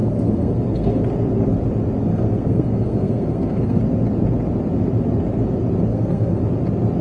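Steady low hum of shop machinery, with a few faint metallic clicks from a hex key turning the ball nut locking screw on a CNC knee mill's quill drive, and one sharper click near the end.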